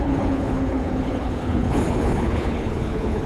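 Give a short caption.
Type 81-717.5 metro train arriving and braking to a stop: a loud rumble of wheels on rail, with the traction motors' whine falling slowly in pitch as the train slows.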